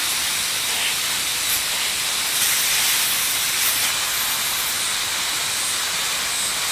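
Nitrogen plastic welder blowing a steady hiss of hot nitrogen gas from its nozzle over a repaired plastic headlight tab, heating the surface to bring the colour back into the plastic.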